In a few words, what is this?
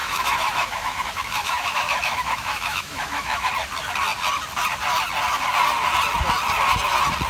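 flamingo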